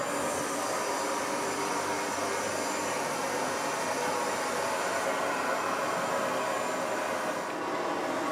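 Steady hiss of steam from a standing class 19D steam locomotive.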